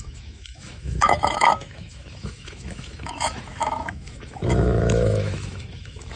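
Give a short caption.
Dogs eating raw meat: wet chewing, licking and smacking clicks throughout.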